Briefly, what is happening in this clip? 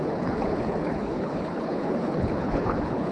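Rushing water of a shallow creek rapid.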